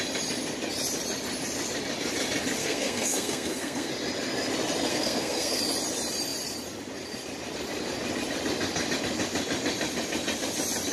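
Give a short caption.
Freight train cars rolling past on steel rails: a steady rumble and clatter of wheels over the track, swelling and easing a little as the cars go by.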